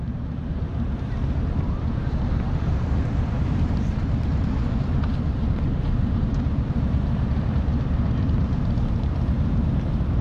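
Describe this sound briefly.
Fire engine's diesel engine running steadily with a loud low drone as it drives the pump feeding the hose lines.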